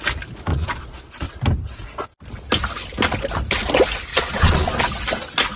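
Footsteps squelching and splashing through a muddy, waterlogged trail, boots sloshing in shallow puddles at an irregular walking pace.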